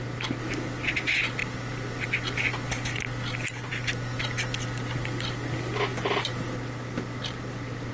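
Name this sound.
ticking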